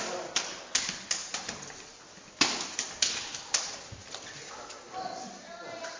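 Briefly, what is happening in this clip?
Hand strikes and blocks in a Wing Chun Biu Jee drill: many sharp slaps of bare hands against fingerless MMA gloves and forearms, in quick irregular bursts with a few louder smacks. Men's voices talk and laugh between the exchanges.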